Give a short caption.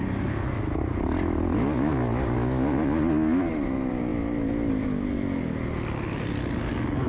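Motocross dirt bike engine revving hard and dropping back over and over.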